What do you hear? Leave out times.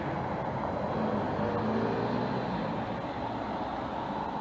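Steady outdoor background noise with a constant mechanical hum made of several held tones.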